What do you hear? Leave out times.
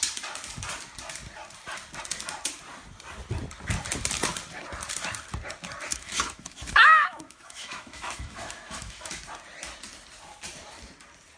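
Boxer dogs playing rough.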